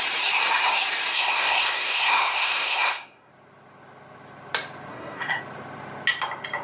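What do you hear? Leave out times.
Compressed air hissing loudly from an air blow gun, clearing swarf from a freshly drilled stud hole in an engine block.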